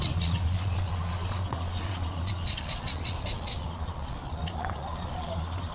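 Rice-field ambience: a steady high-pitched insect drone, with two short runs of rapid chirps, about seven a second, near the start and about two and a half seconds in, over a low rumble.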